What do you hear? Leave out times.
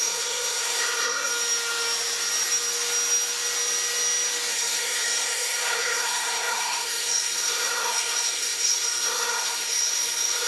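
Electric die grinder with a carving burr running at high speed against wood, a steady high whine over grinding noise, its pitch wavering a little as the burr bites in.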